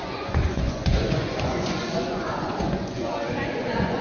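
Background chatter of several people talking in a large room, with a few dull thumps about half a second to a second in.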